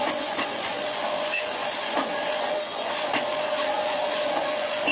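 Canister vacuum cleaner running steadily, a constant whine over its motor hiss, with four short light knocks spread through.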